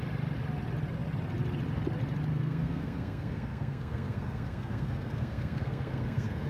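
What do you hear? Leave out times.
Motor vehicle engine and street traffic, a steady low hum under an even rumble of road noise.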